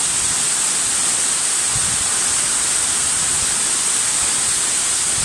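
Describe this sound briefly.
Waterfall dropping from a height into a rock pool: a steady, even rushing hiss of falling water.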